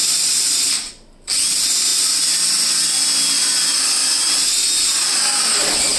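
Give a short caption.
Cordless DeWalt drill spinning a hole saw into a door to bore the door-knob hole.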